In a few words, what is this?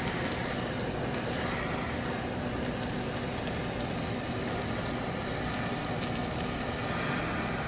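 blowtorch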